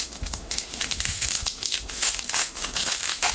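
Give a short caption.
Foil wrapper of a Pokémon card booster pack crinkling and tearing as it is opened by hand: a dense, continuous crackle of sharp little clicks.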